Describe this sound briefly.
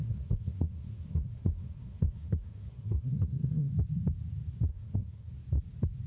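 Normal heart sounds auscultated at the base left.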